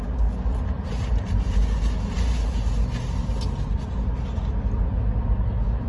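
Paper food packaging and a plastic side-dish cup handled and rustled over a steady low rumble in a car cabin. Near the end comes one sharp click, as the plastic lid of the coleslaw cup is pried open.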